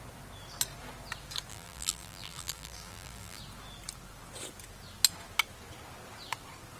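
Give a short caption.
Eating sounds: a metal spoon clicking against a ceramic bowl, with slurps and mouth sounds as spoonfuls are taken.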